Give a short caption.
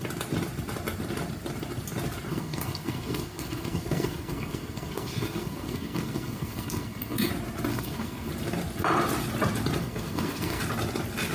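A spoon stirring thick, hot jam in a stainless steel saucepan: a soft, continuous scraping and churning, with three sharp knocks of the spoon against the pan.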